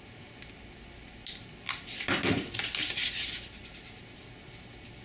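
Handling noise at a workbench: a couple of light clicks, then about two seconds in a short cluster of knocks and rattles as a hot glue gun and foam wing parts are moved and set against the wooden bench.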